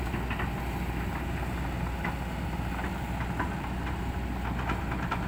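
Kobelco SK200 crawler excavator's diesel engine idling steadily, a low even hum with a few faint ticks scattered through it.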